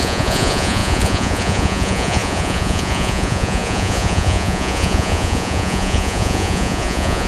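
Steady outdoor rumble of traffic mixed with wind buffeting the microphone. It cuts off suddenly at the end.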